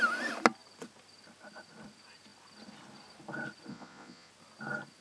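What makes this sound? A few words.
rhino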